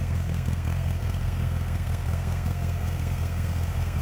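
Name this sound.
car engine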